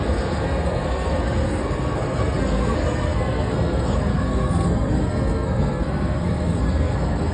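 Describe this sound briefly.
Arioli UNIWASH continuous open-width washing machine running, with fabric passing over its rollers: a steady, even mechanical noise with a deep rumble.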